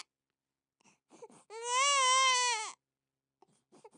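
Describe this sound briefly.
A baby crying hard.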